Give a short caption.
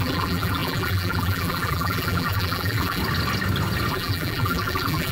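Shallow brook water trickling and splashing over stones in a small riffle, a steady unbroken flow.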